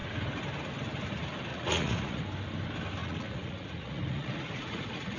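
Street traffic: motorcycle and car engines running steadily as vehicles pass, with one brief sharp noise about two seconds in.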